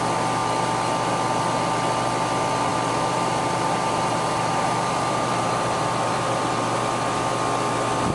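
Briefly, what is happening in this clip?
Rheem RANL 4-ton central air conditioner condensing unit running steadily, its compressor and condenser fan giving a constant hum and whir with a faint high tone. It is running with a correct refrigerant charge at about 10 degrees subcooling, and the installer calls it nice and quiet.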